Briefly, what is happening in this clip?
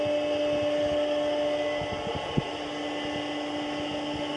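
Tormach 1100 CNC mill running a cycle with the spindle turning and flood coolant spraying: a steady machine whine over a hiss of spray.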